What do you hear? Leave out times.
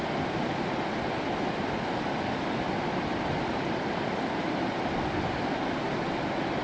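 Whitewater river rapids rushing over boulders: a steady, even rush of fast water.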